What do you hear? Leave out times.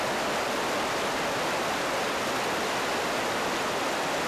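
Steady rushing of a shallow rocky river, the Big Thompson, running over boulders in riffles, an even unbroken hiss of water.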